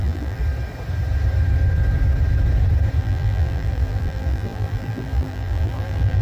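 Freight train rolling past: a steady low rumble of the cars on the rails, with a faint steady high tone above it.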